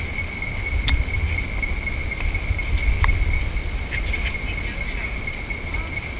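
Steady high-pitched insect drone, one unbroken tone, with a low rumble on the microphone and a couple of faint clicks, about one second and about three seconds in.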